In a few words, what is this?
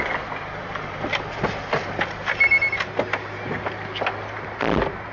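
clicks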